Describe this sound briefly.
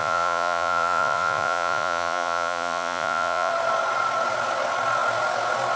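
Rotary floor buffer running steadily as it screens a hardwood floor, its abrasive screen scuffing the old polyurethane finish for a recoat. A constant motor hum with an even whine over it, unchanged throughout.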